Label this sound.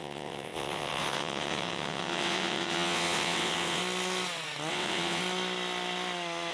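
ice auger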